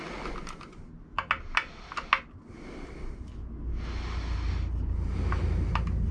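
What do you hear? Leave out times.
Screwdriver working out the small screws of the fork covers on a Xiaomi M365 electric scooter: irregular light clicks and scrapes of the bit in the screw heads.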